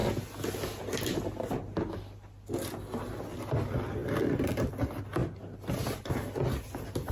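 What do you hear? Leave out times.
A knife slitting the packing tape on a cardboard box and the cardboard flaps being pulled open.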